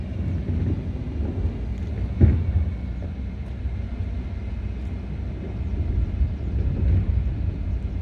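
Diesel engine of a refuse collection truck running with a steady low rumble, with one sharp clunk about two seconds in.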